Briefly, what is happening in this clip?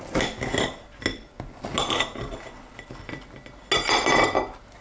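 A knife cutting through a glazed French cruller on a plate.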